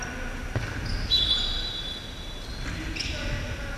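Futsal play on a wooden sports-hall floor: a ball knock about a second in, then a high squeak lasting about a second, with distant shouts from players.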